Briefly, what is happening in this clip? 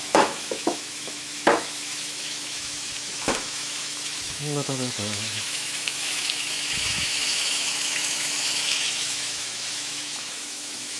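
Venison steaks sizzling steadily in hot oil in a frying pan.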